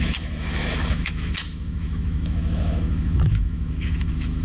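Sharp metallic clicks from the receiver of a Remington Express Magnum 12-gauge pump-action shotgun as its action is handled, three quick clicks in the first couple of seconds and a dull knock later. Under them runs a steady low rumble.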